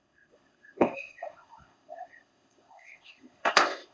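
Cricket bat striking a leather cricket ball near the end: a sharp crack with a second knock right beside it. A softer single knock about a second in.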